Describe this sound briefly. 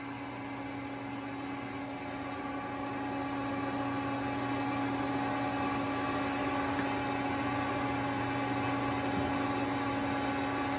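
Spindle shaper with a raised-panel cutter running steadily.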